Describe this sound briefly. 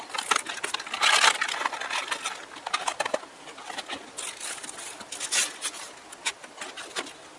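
Clear plastic packaging tray crinkling and rustling in irregular bursts as a model train is lifted out of it by hand.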